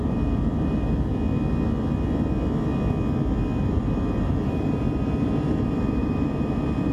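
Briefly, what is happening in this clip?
Airbus A319's jet engines at take-off thrust, heard inside the cabin over the wing during lift-off and initial climb. A steady, loud, low roar runs with thin steady whining tones above it.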